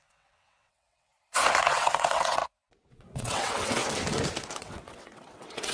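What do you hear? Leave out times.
A car tyre rolling over and crushing small brittle objects, heard in a run of separate short takes: crackling, crunching and glass breaking, including small glass vials of coloured sand snapping and raw eggs cracking. Each take starts and stops abruptly.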